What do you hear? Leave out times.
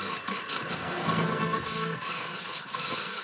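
A turning tool cutting into a large wooden blank spinning on a wood lathe: a continuous rough scraping as shavings peel off, broken by many short clicks, with a faint steady hum of the lathe underneath.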